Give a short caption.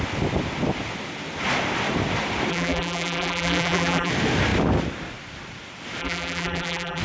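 Nor'wester storm: strong, gusting wind driving rain, with the gusts buffeting the microphone in a low rumble.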